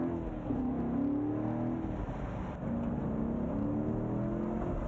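2014 Corvette Stingray's 6.2-litre V8 pulling hard, its engine note climbing, dropping back and climbing again several times as it accelerates through the gears.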